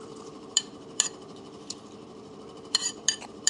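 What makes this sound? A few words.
spoon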